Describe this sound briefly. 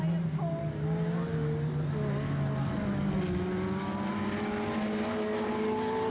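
Saloon race car engines running on a dirt speedway oval, a continuous drone whose pitch rises and falls slowly as the cars lap.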